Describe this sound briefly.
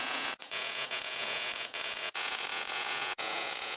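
A steady hum.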